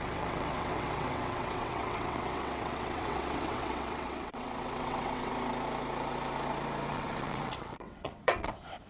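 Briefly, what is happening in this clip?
Portable bandsaw mill running under load, its small engine working steadily while the band blade cuts through a log.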